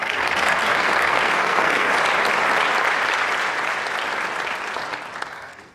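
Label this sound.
audience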